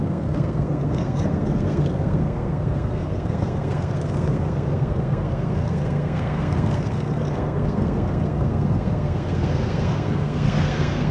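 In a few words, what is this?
ship engine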